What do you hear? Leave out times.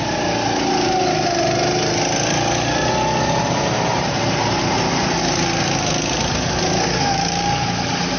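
Several go-kart engines running as the karts circle the track, a small-engine drone whose pitch rises and falls as they speed up and slow down.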